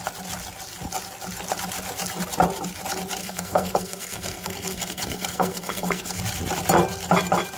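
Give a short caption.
Wire balloon whisk beating ghee and icing sugar in a glass bowl, creaming them together: a steady scraping swish.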